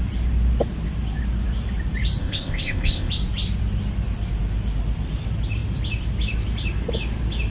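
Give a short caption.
Steady high insect drone of a tropical plantation, with two runs of fast ticking chirps and a few soft low clucks from a foraging red junglefowl rooster.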